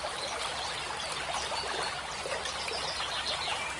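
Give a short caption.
Steady trickling, stream-like water sound, a dense continuous crackle that never pauses.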